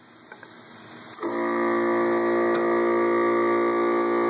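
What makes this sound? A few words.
machine hum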